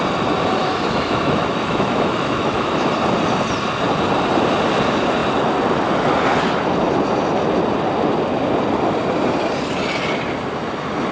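Steady rush of wind and road noise from a motorcycle cruising on a highway, heard from a camera on the moving bike. Two brief swells, about halfway through and near the end, as oncoming vehicles pass.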